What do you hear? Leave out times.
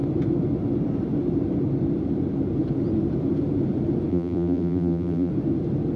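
Steady cabin noise inside a Boeing 737-800 in flight: its CFM56-7B jet engines and the airflow over the fuselage as a constant low drone.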